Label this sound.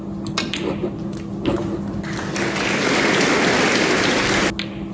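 crowd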